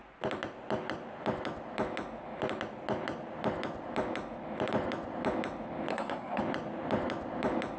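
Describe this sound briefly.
Sound table tennis played in blackout goggles.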